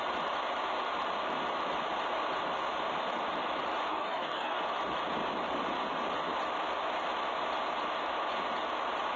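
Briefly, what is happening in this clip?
Semi-truck engine idling, a loud, steady, unchanging running noise.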